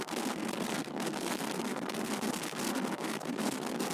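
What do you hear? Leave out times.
Loud, steady wind rushing over the microphone of a camera held out of a moving vehicle, mixed with the vehicle's road noise.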